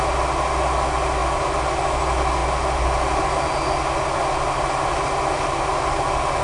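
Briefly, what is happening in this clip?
Steady drone of the Super Cub's E-flite Power 10 brushless motor spinning an 11x7 APC propeller in flight, mixed with rushing air.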